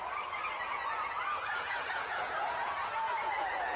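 Anime soundtrack of a hallucination sequence: a dense layer of many overlapping warbling, chirp-like tones that rise and fall.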